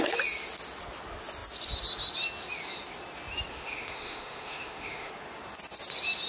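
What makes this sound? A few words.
pouring water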